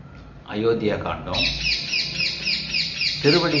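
A bird calling in a rapid run of short, high falling chirps, about five a second, starting about one and a half seconds in.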